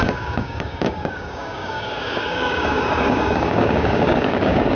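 Fireworks bursting: a quick run of about five sharp bangs in the first second and a half, then a spreading crackle of many small pops that builds toward the end.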